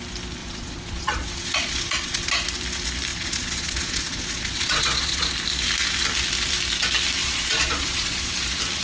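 Onions, garlic and ginger sizzling in a stainless steel skillet as sliced tomatoes are dropped in with metal tongs. The tongs click against the plate and pan several times, and the sizzle grows louder about halfway through as the tomatoes hit the hot oil.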